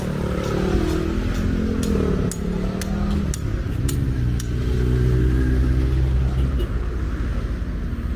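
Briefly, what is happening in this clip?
Street traffic.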